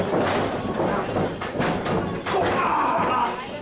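Several thuds on a wrestling ring as two wrestlers grapple and shift their feet on the mat, with spectators shouting.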